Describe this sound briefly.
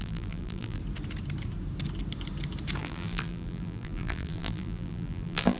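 Pages of a small paper instruction booklet being flipped with the thumb: a rapid run of soft paper ticks, thinning out later.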